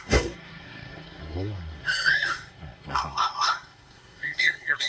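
A bird calling in short, honk-like squawks, several in quick succession from about two seconds in and coming faster near the end. A single sharp snap comes just before them.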